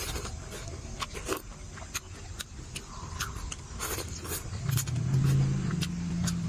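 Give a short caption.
Metal spoon and chopsticks clicking against a ceramic soup bowl during eating, with chewing.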